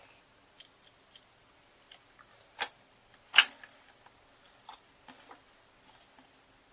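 Light clicks and taps of hand tools being handled on a workbench, with two sharper clicks just under a second apart near the middle, as a soldering iron is picked up.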